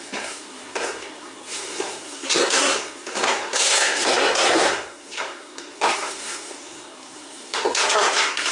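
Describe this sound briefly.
Homemade CNC router's motors running with a steady high whine in three stretches, the pitch lower each time.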